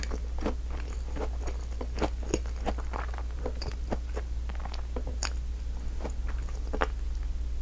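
Close-miked chewing of a chocolate-coated Tim Tam biscuit: a dense run of crisp crunches that thins out in the second half, over a low steady hum.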